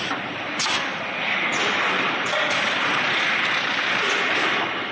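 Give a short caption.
Automatic carton erecting and filling line running: a steady mechanical clatter of conveyors and machinery, with a few sharp knocks from the carton handling.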